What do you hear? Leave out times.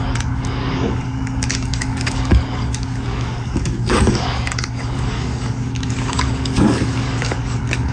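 Soft scratching and clicking as a back scratcher rubs over a cat's fur on a leather chair and the cat paws, claws and bites at it, with a few sharp knocks scattered through. A steady low hum runs underneath.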